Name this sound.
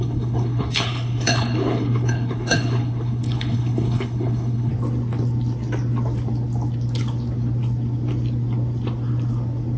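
fork and bowl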